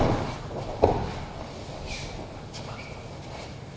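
Aikido breakfall on a padded mat: a thump and brushing as the body lands and rolls, a second sharp thud about a second in, then quieter shuffling of bare feet and uniform as he gets back up.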